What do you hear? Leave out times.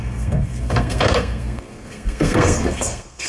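Knocks and clatter of a plastic bowl and milk jug being handled on a kitchen counter.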